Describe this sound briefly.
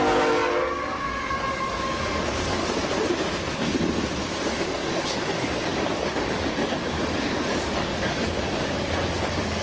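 CN freight train's diesel locomotive sounding its air horn.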